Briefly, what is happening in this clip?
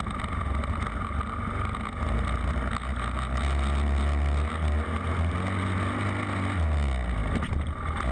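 Off-road vehicle engine running hard over a sandy track, its pitch rising and falling as the throttle is worked, with heavy wind rumble on the microphone.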